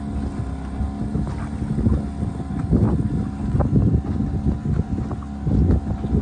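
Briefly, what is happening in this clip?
Old Johnson outboard motor running steadily with a low hum.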